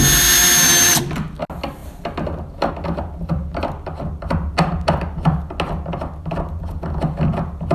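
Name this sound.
drill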